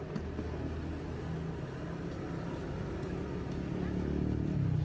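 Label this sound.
vehicle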